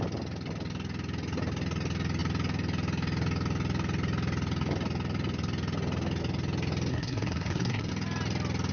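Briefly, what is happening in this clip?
Motorized outrigger boat's engine running steadily while the boat is under way.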